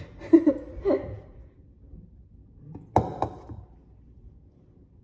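Two quick knocks, about a quarter-second apart, as a stainless steel mixing bowl is set down on the kitchen counter about three seconds in, each with a short metallic ring.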